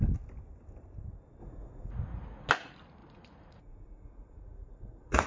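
Air rifle firing pellets: three sharp shots, roughly three seconds apart, the first the loudest.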